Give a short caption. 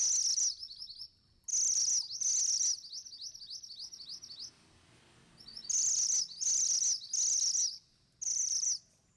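A male minivet (mantenan gunung merah) sings in rolling trills.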